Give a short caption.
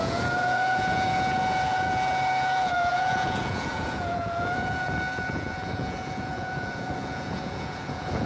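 Highway traffic noise heard from inside a moving car as it runs alongside heavy dump trucks.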